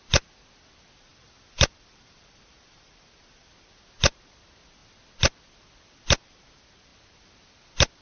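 Computer mouse button clicking six times at uneven intervals, each a short, sharp click.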